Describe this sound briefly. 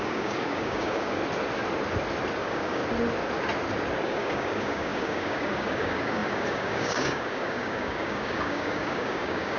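Steady, even background hiss.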